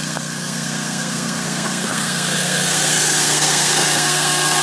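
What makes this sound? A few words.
lawn mower engine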